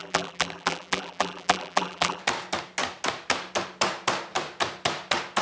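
Two meat mallets pounding chicken breasts flat through plastic wrap on cutting boards: a quick, steady run of thuds, about five a second.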